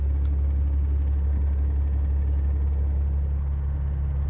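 Semi truck's diesel engine idling with a steady low rumble, and a sharp click right at the start.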